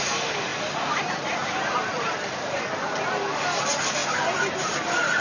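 Indistinct chatter of a crowd, with no clear words, over a steady background hiss.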